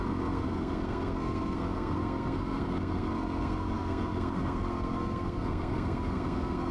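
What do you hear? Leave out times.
Suzuki DR-Z400's single-cylinder four-stroke engine running steadily at cruising speed, heard from on board the moving bike.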